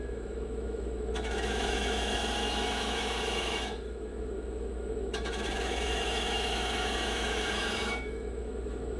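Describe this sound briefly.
Edge of a steel wheel rim held against the spinning sanding wheel of a Burr King Model 1000 bench sander.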